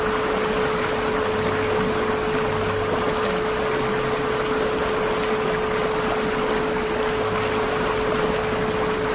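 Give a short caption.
Subliminal audio track: a steady 432 Hz pure tone held over a constant rushing, water-like noise. Underneath, a faint low hum switches on and off irregularly.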